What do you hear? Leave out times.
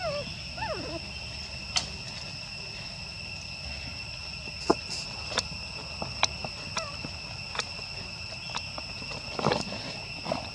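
Steady high-pitched drone of insects, with faint scattered rustles and clicks in dry leaves.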